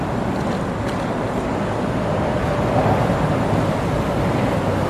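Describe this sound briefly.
Steady wind rush buffeting a chest-mounted camera's microphone while riding an electric bike at speed.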